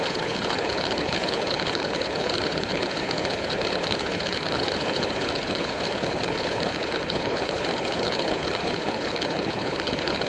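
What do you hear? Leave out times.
Buell 1125R motorcycle's V-twin engine running steadily at cruising speed, mixed with constant wind and road noise on a bike-mounted camera.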